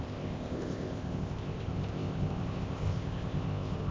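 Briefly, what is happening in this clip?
Automatic soft-touch car wash working over a car, heard muffled from inside the cabin.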